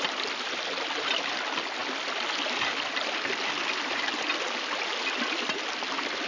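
Shallow mountain stream rushing steadily over rocks, with small scattered splashes.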